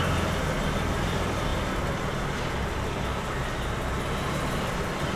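Lorry's diesel engine running steadily at low revs as the truck creeps forward in a slow manoeuvre, heard from inside the cab.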